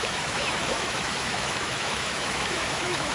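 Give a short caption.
Shallow creek running over rocks, a steady rush and trickle of water.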